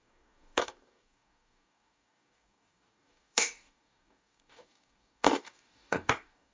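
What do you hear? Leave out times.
A series of about a dozen sharp knocks and clacks at uneven intervals, hard objects striking or being set down, each one short with a brief ringing tail, two or three coming close together in pairs.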